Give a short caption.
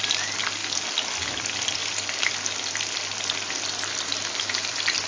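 Pieces of tahu bacem (spice-braised tofu) deep-frying in hot oil in a pan: a steady sizzle with dense, irregular crackling pops.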